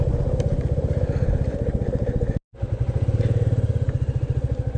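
Motorcycle engine running steadily, a rapid even train of low exhaust pulses, broken by a split-second gap of silence about halfway through.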